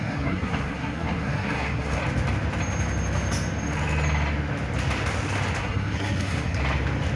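Stagecoach Gold bus engine running, heard from inside the passenger saloon as a steady low hum with light interior rattles, swelling slightly about four seconds in.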